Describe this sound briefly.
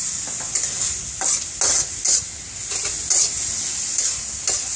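Metal wok ladle scraping and clanking irregularly against a wok during stir-frying, over a steady hiss of food sizzling in the hot oil.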